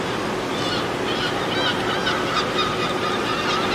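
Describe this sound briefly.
Steady outdoor background noise.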